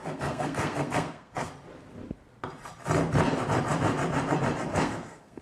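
Handsaw cutting through a wooden window sill board in quick back-and-forth strokes, finishing the corner of a notch cutout by hand. The sawing pauses for about a second near the middle, then resumes.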